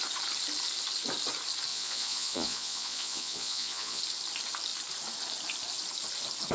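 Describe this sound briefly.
Flour-coated chicken fried steak frying in oil in a skillet: a steady sizzle with scattered crackles and pops.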